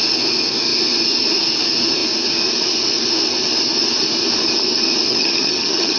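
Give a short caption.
Sboly electric conical burr coffee grinder grinding coffee beans.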